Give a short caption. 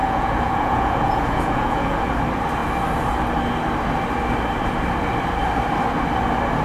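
Running sound inside a JR East E231 series 1000-subseries electric train.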